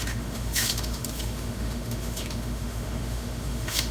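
Chopped onions tipped from a bowl into a pot of water, plopping and splashing softly a few times, over a low steady hum.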